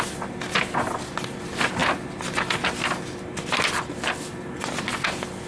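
Paper pages of a Nories Nautical Tables book being leafed through: irregular rustles and flicks, over a low steady hum.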